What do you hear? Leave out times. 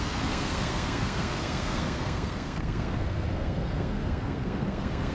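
Steady rushing of fast water: the Muddy Fork of the Cowlitz River pouring through the narrow gorge of Box Canyon.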